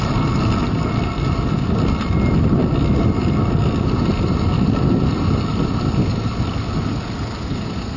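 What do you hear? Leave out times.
Steady, low city street noise heard from a handlebar-mounted camera on a moving bicycle: road and traffic rumble from nearby cars and trucks, swelling and easing as the bike moves through traffic.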